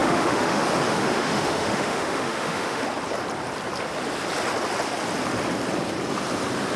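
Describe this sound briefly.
Ocean surf.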